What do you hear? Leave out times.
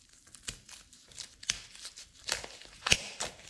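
Clear plastic shrink wrap being torn and peeled off a smartphone box, crinkling and crackling irregularly.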